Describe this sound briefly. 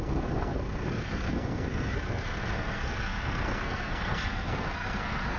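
Steady running of a backhoe-trencher's engine, a low hum, with strong wind buffeting the microphone.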